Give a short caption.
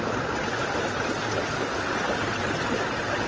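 Shallow stream rushing steadily over rocks and stones in a stone-lined channel.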